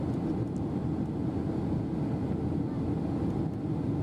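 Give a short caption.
Steady drone of an airplane cabin in flight: engine and rushing-air noise heard from inside the cabin.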